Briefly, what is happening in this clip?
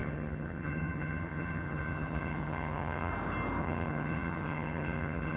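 A pair of F40PH diesel-electric locomotives, driven by EMD 645 two-stroke V16 diesels, running at low speed with a steady low drone and rumble as the passenger train approaches.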